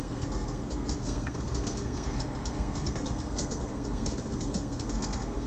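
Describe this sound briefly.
Computer keyboard being typed on: irregular runs of key clicks, over a steady low hum.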